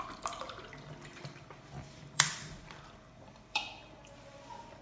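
Fingers squishing and mixing cooked rice on a plate with faint wet sounds, broken by two sharp clicks, the louder one a little before halfway and a smaller one about a second later.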